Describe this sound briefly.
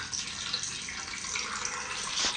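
Water running steadily out of a hose into a plastic storage tank.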